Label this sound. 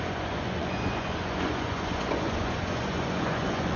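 power tailgate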